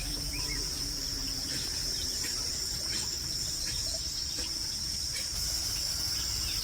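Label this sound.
rooster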